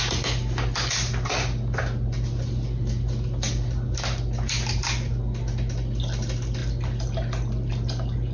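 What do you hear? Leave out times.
A plastic water bottle being handled and opened.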